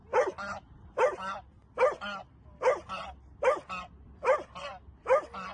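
Dog barking in a steady rhythm: about nine double barks, one a little under every second.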